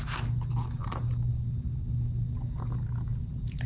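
Pages of a hardcover picture book being turned and handled: a few soft paper rustles and taps over a steady low hum.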